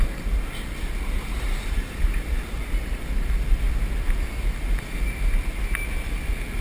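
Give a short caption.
Wind buffeting a bicycle head-cam's microphone, mixed with the rumble and rattle of the bike rolling over cobblestones.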